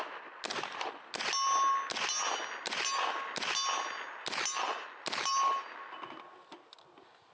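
Suppressed MP5 firing about eight spaced single shots, under a second apart, each crack followed by a clear metallic ring that fades out after the last shot.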